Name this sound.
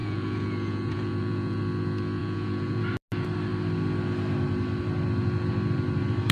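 hot air station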